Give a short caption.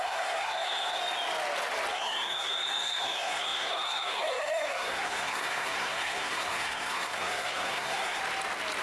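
Concert hall audience applauding steadily.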